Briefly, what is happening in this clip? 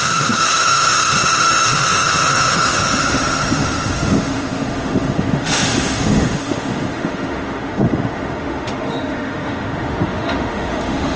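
Amtrak Downeaster passenger coaches rolling past as the train leaves the station.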